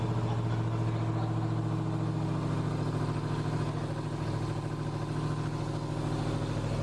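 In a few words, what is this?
truck engine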